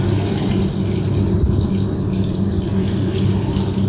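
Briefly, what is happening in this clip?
Boiled eggs frying in hot mustard oil in a metal kadai on a high flame: a steady sizzle over a steady low hum, with a few light knocks as a metal spatula turns the eggs.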